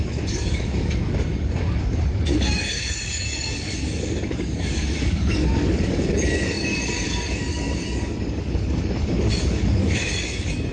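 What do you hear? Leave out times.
Slow-rolling freight train of tank cars passing: a steady rumble of steel wheels on the rails, with stretches of high-pitched squealing from the wheels that come and go.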